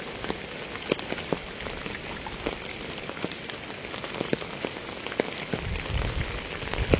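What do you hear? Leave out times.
Steady rain, a constant hiss with many individual drops ticking sharply on a surface.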